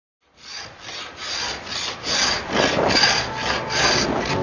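Bladed hand tool shaving a wooden canoe strip: a run of short rasping strokes, about two a second, that grow louder, each stroke peeling off a curl of wood.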